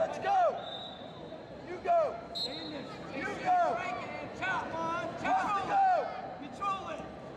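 Rubber-soled wrestling shoes squeaking on the mat in short chirps, several a second, as two wrestlers circle and hand-fight, amid shouting from the crowd.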